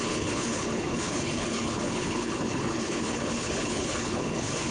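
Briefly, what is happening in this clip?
Textile printing machinery running steadily.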